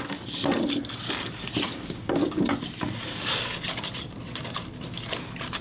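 Clear adhesive tape being pulled from its roll and torn, with cardstock rustling and a string of small clicks and knocks from handling the pieces.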